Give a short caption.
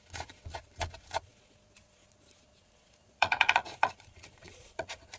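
Kitchen knife chopping broccoli on a wooden cutting board: runs of quick, sharp knocks with short pauses between them.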